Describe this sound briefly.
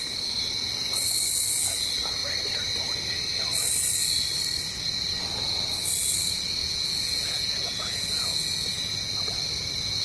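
Crickets and other night insects chirring at dusk: a steady high-pitched trill.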